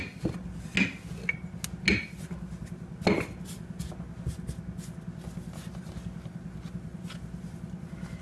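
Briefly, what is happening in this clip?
Wooden rolling pin rolling out dough on a floured countertop.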